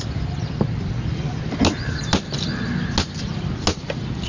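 Coconuts being cracked open on the ground: five sharp cracks, about half a second to a second apart, starting about two seconds in.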